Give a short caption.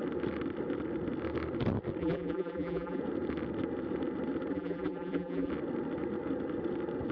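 Steady rush of wind and road noise on the microphone of a camera riding on a moving road bike.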